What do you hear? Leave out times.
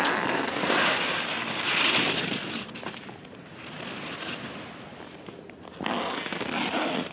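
Alpine skis carving through firm snow.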